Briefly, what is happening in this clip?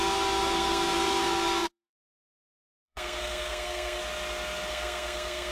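EKWB Vardar 120 mm PC fan running at about 2,900 rpm, a loud steady rush of air with a strong steady low whine and fainter higher tones. After a short break it changes to a Nidec Gentle Typhoon fan at about 3,050 rpm, a noticeably quieter rush with a different, higher-pitched tone.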